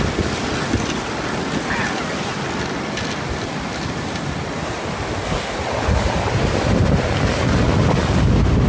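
Wind buffeting the microphone over the steady wash of ocean surf, with a couple of brief knocks near the start. The low wind rumble grows stronger in the second half.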